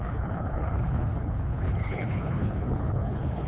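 Wind rushing over a camera microphone held out in the airflow of a tandem paraglider in flight: a loud, steady rumble.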